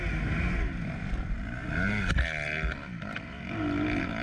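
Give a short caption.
Onboard sound of a motocross bike's engine at race pace, revving up and falling off again and again over the dirt track.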